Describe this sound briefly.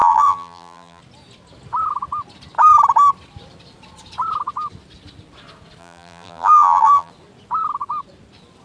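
Zebra dove (perkutut) cooing.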